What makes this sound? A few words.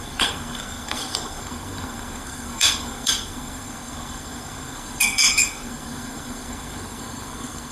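spoon and saucepan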